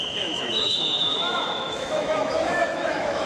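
Referee's whistle blown to stop the wrestling: a shrill steady tone lasting about two seconds, with a second, higher tone joining about half a second in, over voices shouting in a gym.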